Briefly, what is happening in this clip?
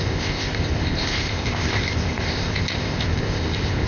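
Steady outdoor background noise, mostly a low rumble of wind on the microphone with a faint hiss of flowing creek water, broken by a few faint clicks.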